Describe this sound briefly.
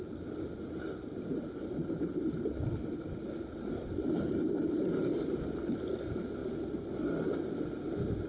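Sea water lapping and sloshing at the water's edge, with wind on the microphone.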